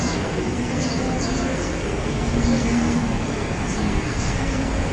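Small birds chirping: short, high notes that each fall in pitch, repeated every half second or so over a steady low background noise.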